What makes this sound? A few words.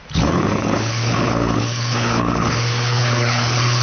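orbital sander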